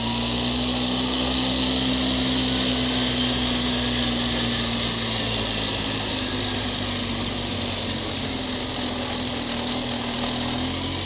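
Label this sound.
ATV engine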